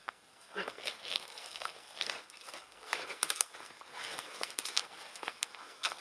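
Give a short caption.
Dry twigs and dead branches snapping and crackling with irregular sharp cracks, over the rustle of brush being pushed through and steps in snow.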